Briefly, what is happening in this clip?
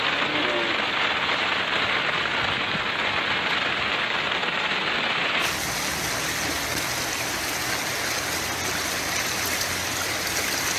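Steady rushing noise of heavy rain and fast-flowing muddy floodwater.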